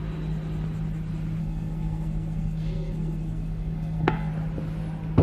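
Pencils handled on a tabletop: two sharp clicks about a second apart near the end, over a steady low hum.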